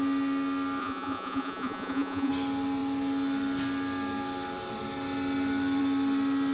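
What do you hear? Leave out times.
Rottler 5-axis CNC machining center porting a GM LS cathedral-port cylinder head: a steady, high machine hum with several higher steady tones.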